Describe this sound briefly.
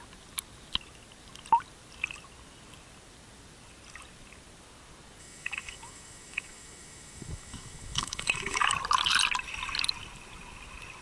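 Underwater sound picked up by a snorkeler's camera: scattered sharp clicks and crackles.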